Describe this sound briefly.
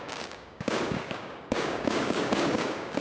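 Aerial fireworks shells bursting in the sky, each sharp bang trailing off.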